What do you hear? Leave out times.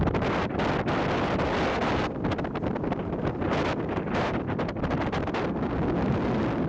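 Wind buffeting the microphone of a moving car, with the car's road and engine noise underneath.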